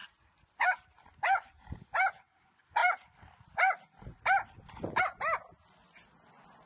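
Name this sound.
dog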